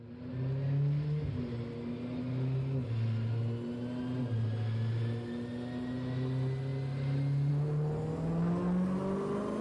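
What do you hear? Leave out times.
BMW E92 M3's S65 V8 on a chassis dyno, breathing through an X-pipe, Gruppe M intake and Tubi exhaust.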